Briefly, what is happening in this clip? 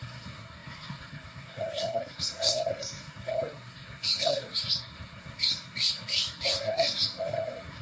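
Spotted dove cooing over and over: short falling coo notes in pairs and runs of three or four.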